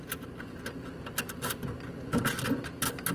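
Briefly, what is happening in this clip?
Quick, irregular small metallic clicks and rattles of a lock washer and nut being fitted onto a mounting bolt of a power cowl vent under a car's dashboard.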